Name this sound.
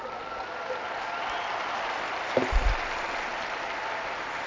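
crowd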